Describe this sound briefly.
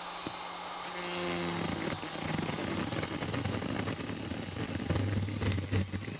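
Lidl-brand electric straight grinder running, its rotary burr carving a groove into olive wood.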